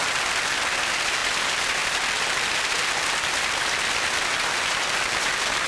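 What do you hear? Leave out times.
Studio audience applauding, a loud, steady wash of many hands clapping.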